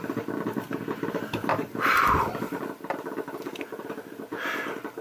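A sharp click about one and a half seconds in, then a heavy exhaled sigh half a second later and a fainter breath near the end, over a low steady room hum.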